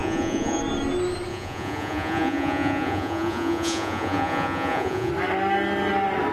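Several cattle mooing at once: long calls at different pitches overlapping one another, with a brief sharp click about four seconds in.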